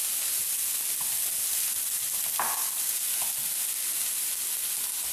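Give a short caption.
Diced courgettes sizzling steadily in hot olive oil in a frying pan.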